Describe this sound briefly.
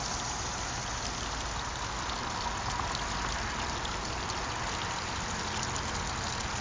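Water splashing steadily into a garden pond from its waterfall and fountain, with a low steady rumble underneath.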